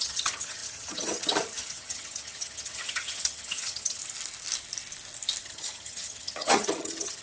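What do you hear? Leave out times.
Prawn fritter batter deep-frying in hot oil in a wok.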